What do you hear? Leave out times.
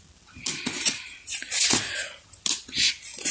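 Stiff paper game cards being handled and spread out on a board game's board: a few light clicks.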